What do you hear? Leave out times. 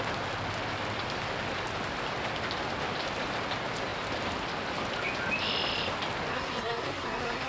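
Steady rain falling.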